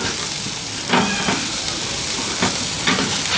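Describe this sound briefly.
Chicken sizzling on a hot charcoal barbecue grill, a steady hiss of fat and marinade frying. Occasional sharp clicks and knocks come in as the pieces are moved around to keep them from burning.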